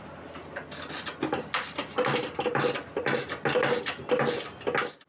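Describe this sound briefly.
Metal hand tools, a wrench and a ratchet, clinking and knocking against a steel front subframe and steering rack as the rack's bolts are undone. The clinks are sharp and scattered.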